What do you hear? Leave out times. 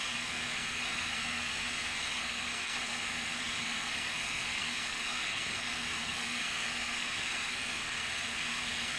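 Cessna O-2A push-pull twin in cruise flight: the steady drone of its two piston engines and propellers, mixed with airflow rushing over a camera mounted under the wing. A constant low hum runs under the rushing noise, with no changes in power.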